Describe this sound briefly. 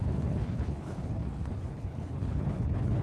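Wind noise on a phone's microphone during a paraglider flight: a steady low rumble of airflow buffeting the mic.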